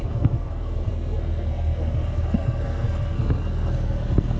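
Motor boat's engine running steadily with a low drone, and a few light knocks on top.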